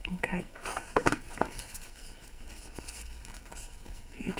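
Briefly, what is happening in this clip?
Paper cut-outs rustling and clicking as hands sort through a pile of them in a metal tin.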